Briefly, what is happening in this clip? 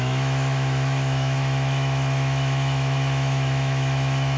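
Honda GX50 air-cooled four-stroke outboard running under way.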